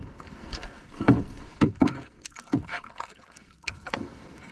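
A hooked catfish thrashing and splashing at the surface beside a small boat as it is brought alongside, with irregular splashes and knocks.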